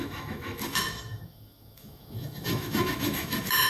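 A knife sawing through the thick peel of a prickly pear to cut off its ends, in two spells of rasping strokes with a short pause between them. A light click about a second in and a sharper click near the end.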